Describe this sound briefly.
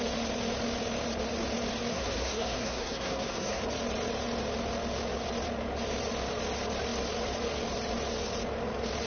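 Compressed-air spray gun hissing steadily as it sprays a finish onto wood, over a steady hum. The hiss cuts off briefly a few times.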